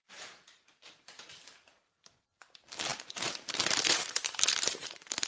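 Irregular crinkling and crackling, faint at first and louder from about three seconds in.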